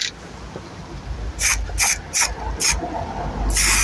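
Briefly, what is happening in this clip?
Aerosol spray-paint can spraying in many short hissing bursts, with a few longer sprays, as camouflage spots are dabbed onto a canteen.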